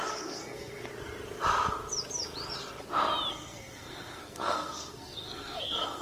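Birds calling: a harsh call repeats five times, about every second and a half, over thin high chirps and whistles of small birds.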